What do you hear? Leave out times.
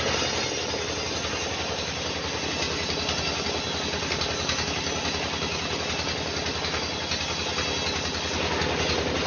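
Log sawmill running steadily: an engine drone with a fast, even pulse under a high hiss from the saw.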